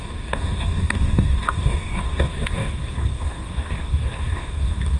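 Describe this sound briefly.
Muffled low rumble of water moving past a waterproof camera housing held underwater from a moving kayak, with scattered sharp clicks and knocks.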